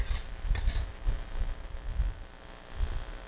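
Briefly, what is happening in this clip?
A utensil scraping briefly in a metal wok as stir-fried cabbage is lifted out onto a plate, over a low, steady rumble.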